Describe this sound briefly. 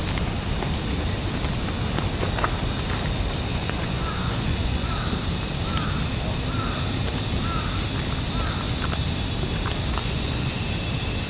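Cicadas droning steadily in the temple trees in midsummer.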